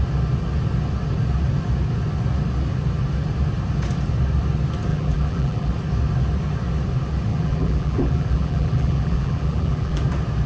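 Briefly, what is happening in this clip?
Steady low rumble of a Class 3000 (C3K) diesel multiple unit under way, heard from inside the carriage: underfloor diesel engine and wheels on rail.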